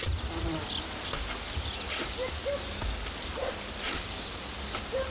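A shovel scraping and scooping soil at the base of a straw-covered charcoal kiln, four short strokes spaced one to two seconds apart, as the mound is banked with earth. A faint steady high insect whine and a few short bird calls run underneath.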